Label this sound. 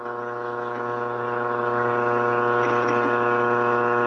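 electrical hum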